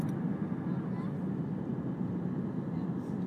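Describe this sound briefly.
Steady roar of an Airbus jet airliner's engines and airflow, heard from inside the cabin as it climbs after takeoff.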